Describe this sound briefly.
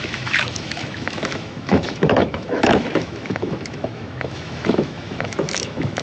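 Knocks and clatter on a plastic Hobie fishing kayak as gear is handled and the angler moves about and stands up.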